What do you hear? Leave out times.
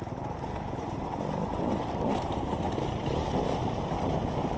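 Enduro motorcycle engine running steadily, sounding muffled.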